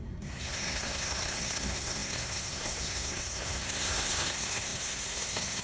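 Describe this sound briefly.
Raw chicken pieces sizzling as they fry in hot butter and oil in a pan.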